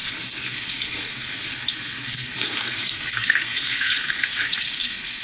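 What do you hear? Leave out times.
Kitchen tap running steadily into a stainless steel sink as a rusty axe head is rinsed under the stream to wash off vinegar, with a few brief knocks and thumps as the head is handled.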